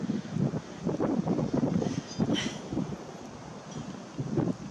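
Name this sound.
wind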